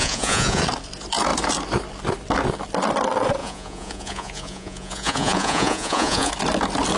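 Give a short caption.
Balloon ice being bitten, crunched and broken apart by hand: an irregular string of sharp cracks, crunches and scrapes of brittle ice.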